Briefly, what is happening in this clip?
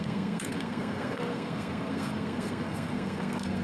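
A steady low machine hum with scattered light clicks and taps.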